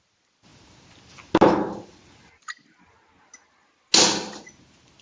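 Two darts thudding into a Unicorn bristle dartboard, about two and a half seconds apart, each a sharp hit that dies away over about half a second.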